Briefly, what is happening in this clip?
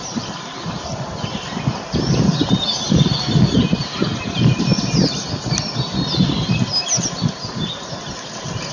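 Small wild birds chirping and singing in a mixed chorus, with many short high chirps and trills overlapping.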